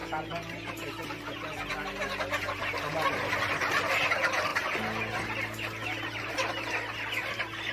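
A large flock of several hundred chickens clucking all at once, a dense chatter of overlapping calls that is loudest around the middle.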